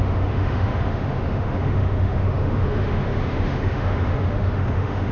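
A large passenger ferry's engines running as the ship passes close by: a steady low hum with a broad rumble above it.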